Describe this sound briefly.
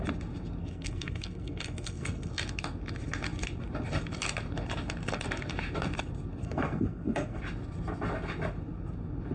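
Hands handling unboxing packaging: paper booklets, card and plastic crinkling and rustling, with many small irregular clicks and taps throughout.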